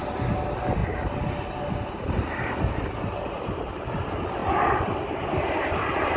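Jet noise from a KAI T-50 Golden Eagle's single F404 afterburning turbofan as the trainer flies its display, a steady deep rushing sound heard from the ground.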